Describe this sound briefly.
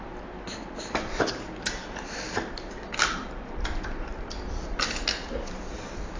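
Two people eating rice and curry by hand from stainless steel plates: irregular small clicks, scrapes and wet smacks of fingers and food against the metal plates, with chewing.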